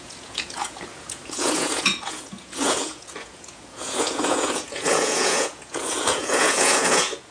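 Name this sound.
noodle slurping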